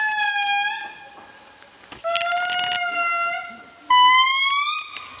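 Indri lemurs singing: a series of about four loud, long held notes, each starting suddenly and lasting a second or more, some rising in pitch toward the end.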